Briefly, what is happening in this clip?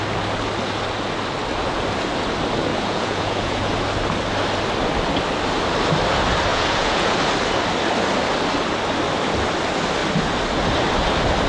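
River whitewater rushing and breaking around a canoe, a steady wash of churning water.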